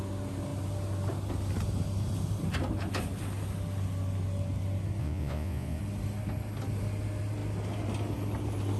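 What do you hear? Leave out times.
An engine running steadily at a constant speed, with a few sharp clicks over it.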